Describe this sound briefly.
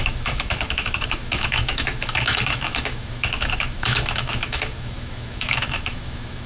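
Typing on a computer keyboard: irregular runs of quick key clicks with short pauses between them.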